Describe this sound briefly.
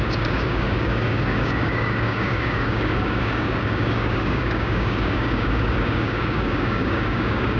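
Steady background rumble and hiss with a low hum and a faint constant high tone, broken by a few soft clicks of stiff paper being creased and folded by hand.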